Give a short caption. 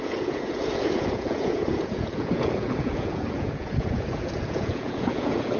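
Sea waves washing and splashing against breakwater rocks in slow, rising and falling surges.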